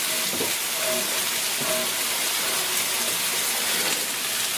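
Onion, tomato and bell pepper sizzling in oil on a metal planchita tray over a low flame: a steady frying hiss.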